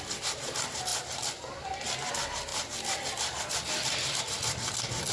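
Boiled potato rubbed down the coarse side of a stainless steel box grater in quick, repeated strokes: a faint, even rasping.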